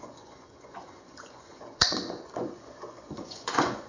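Wooden stir sticks stirring liquid watercolor and Epsom salt in small ceramic bowls, scraping and clinking against the bowl sides. A sharp click comes about two seconds in, with more scrapes near the end.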